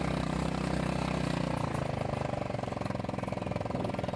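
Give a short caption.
All-terrain vehicle (ATV) engines running steadily while riding along a gravel road.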